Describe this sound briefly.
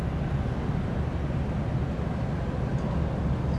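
Steady low rumble of a car ferry's engines.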